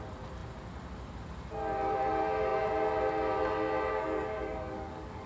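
Air horn of an approaching Norfolk Southern freight locomotive, heard from a distance: the end of one long blast dies away at the start, then a second long blast sounds for about three and a half seconds from about one and a half seconds in.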